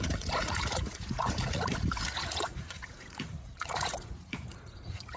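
Shallow muddy water splashing and sloshing as legs wade through it and hands grope in it, in short irregular splashes.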